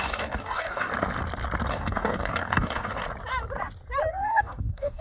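Women crying out in high-pitched, distressed voices: short rising-and-falling cries that come thick and fast in the second half. Before them comes a dense, noisy commotion.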